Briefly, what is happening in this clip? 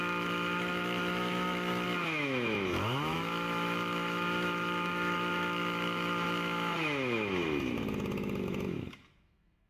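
Small two-stroke brush cutter engine running and being revved.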